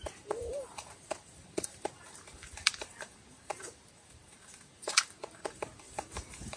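Small birds pecking and cracking seed in a hanging feeder tray: scattered light clicks and taps, two of them sharper. Near the start there is a short low bird call, and another comes about half a second in.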